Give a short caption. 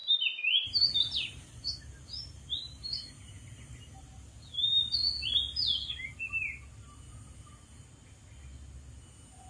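Oriental magpie-robin singing: phrases of quick, varied whistled notes that jump up and down in pitch.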